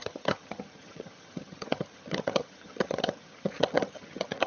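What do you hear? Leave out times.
Long fingernails scratching and flicking across the ball-tipped plastic pins of a paddle hair brush.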